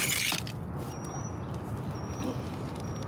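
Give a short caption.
Scattered knocks, clicks and scrapes of gear being handled.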